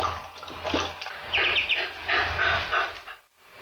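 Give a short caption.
Golden retriever puppy licking and lapping at the water in a basin, a run of soft wet clicks, with light splashing from ducklings paddling and a few faint high duckling peeps.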